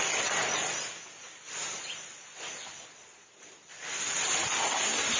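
Sleeping baby elephant breathing through its trunk: slow, noisy breaths that swell up and fade, the strongest at the start and about three and a half seconds in.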